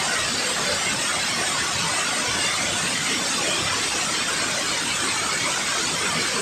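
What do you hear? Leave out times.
Steady rush of water pouring down a concrete dam spillway into the river, a constant hiss that stays the same level throughout.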